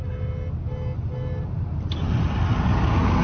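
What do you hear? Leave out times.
Road and engine rumble heard from inside a moving car on a highway.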